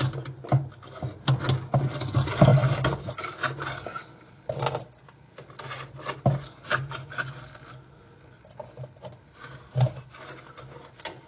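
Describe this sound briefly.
Drain snake cable scraping and rubbing inside an old wall drain pipe, with irregular rasps and sharp clicks as it is worked into the clog of hair and black gunk.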